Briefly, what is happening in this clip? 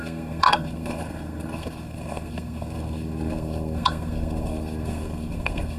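Footsteps in microspikes crunching on packed snow, with trekking-pole taps, over a steady drone of distant snowmobile engines.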